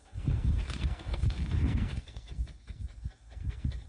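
Dog panting quickly, about four or five breaths a second, loudest in the first two seconds and then quieter.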